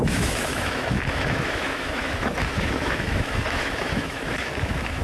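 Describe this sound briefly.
Wind buffeting the microphone in a low rumble.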